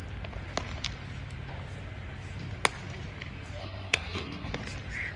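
Outdoor baseball fielding drill: several sharp cracks of a baseball striking bat and glove, the loudest about three seconds in, over a steady low rumble with faint distant voices.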